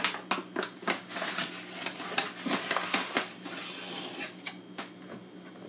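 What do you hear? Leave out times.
Rustling, tapping and light clattering of flour being measured out and tipped into a plastic bowl, in two busy spells with a lull between.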